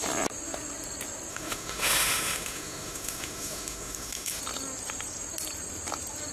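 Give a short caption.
Steady high-pitched drone of crickets or cicadas.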